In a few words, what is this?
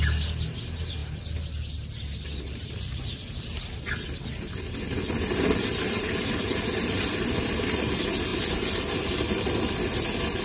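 firework fountain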